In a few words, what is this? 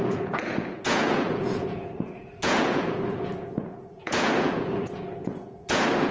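rifle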